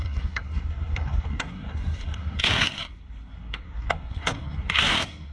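Impact wrench fired twice in short bursts of about half a second, a couple of seconds apart, running bolts down tight. Light clicks of tools and a steady low hum run underneath.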